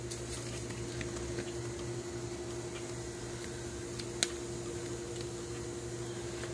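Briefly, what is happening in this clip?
Steady machine hum with a constant tone, broken by a few sharp clicks.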